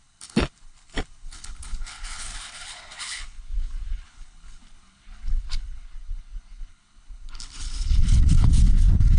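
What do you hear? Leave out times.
Acrylic scoring cutter drawn again and again along a plexiglass sheet against a clamped straightedge, making repeated scraping strokes to score it for snapping.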